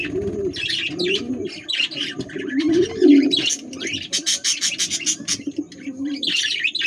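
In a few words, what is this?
budgerigar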